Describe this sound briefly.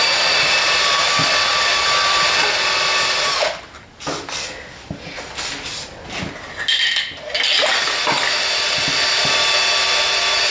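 Aerosol spray paint can hissing in long sprays, stopping and starting sharply.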